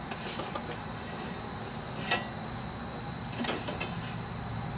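Light clicks and rustling from handling electrical wire, with two sharper clicks about two and a half and three and a half seconds in, over a steady low hum and a high steady whine.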